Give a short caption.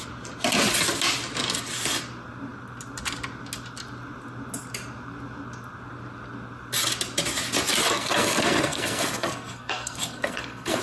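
Kitchen handling sounds in several bursts: aluminium foil crinkling and a metal spoon tapping and scraping as cherry pie filling is spooned onto crescent roll dough and the dough is rolled up. A steady low hum runs underneath.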